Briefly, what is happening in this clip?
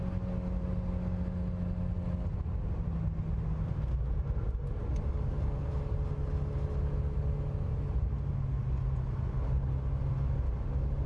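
Mk1 Mazda MX-5's four-cylinder engine driven hard on a race circuit, its note rising and falling in steps through gear changes and braking, over continuous road and wind noise.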